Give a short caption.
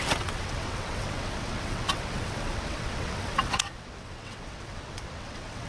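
Small wood campfire crackling, with scattered sharp pops and snaps over a steady hiss.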